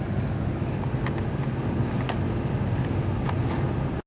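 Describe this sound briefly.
Handling noise from a handheld camera over a low steady rumble.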